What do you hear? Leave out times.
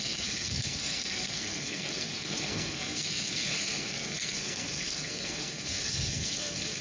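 Beaten egg and cha-om (acacia shoots) sizzling in hot oil in a wok.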